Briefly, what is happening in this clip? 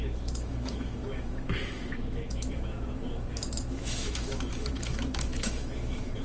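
Computer keyboard typing, irregular keystrokes and clicks, over a steady low hum.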